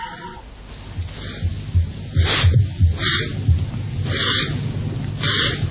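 A broom sweeping in repeated strokes, a swish about once a second, starting about half a second in, with soft low thumps between strokes.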